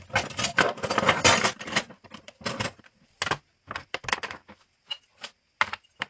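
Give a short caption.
A cloth rubbing and wiping the inside of a metal kitchen drawer, with occasional light knocks.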